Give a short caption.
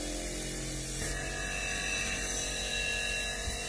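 An electric power tool runs at speed.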